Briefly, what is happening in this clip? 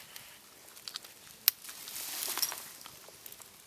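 Scattered crackles from a Swedish torch log fire burning under a small pot.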